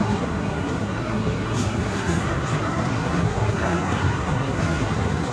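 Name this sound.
ambient noise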